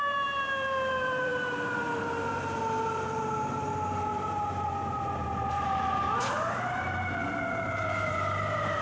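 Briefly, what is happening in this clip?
FDNY tower ladder fire truck's siren wailing as the truck drives off.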